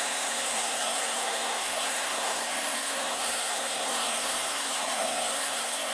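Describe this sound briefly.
Shaper Origin handheld CNC router and its attached dust extractor switching on together and running steadily while the router engraves with a small engraving bit.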